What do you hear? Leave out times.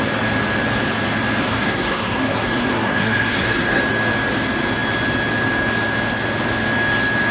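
Large CO2 laser cutting machine running, its fans giving a steady rushing noise with a thin steady whine and a low hum.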